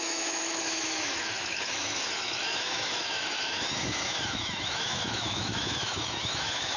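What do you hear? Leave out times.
Rotary hammer drill boring a hole into a stone floor slab, its motor whine wavering in pitch as the bit bites.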